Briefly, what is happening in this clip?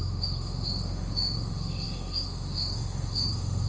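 Rainforest insects.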